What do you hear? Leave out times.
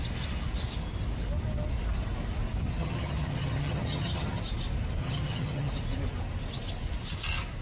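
Barn swallows calling.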